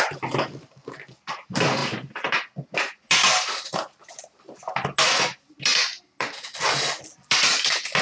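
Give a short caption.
Clear plastic shrink wrap being torn and crumpled off a trading-card box, with the box and packaging handled, in many sharp irregular crackles and rustles.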